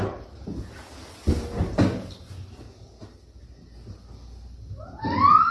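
Two short knocks about half a second apart, then a high, rising voice held for about a second near the end: a young child's squeal.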